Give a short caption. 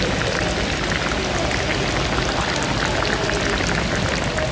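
Pot of squash and string beans in coconut milk simmering on a gas stove.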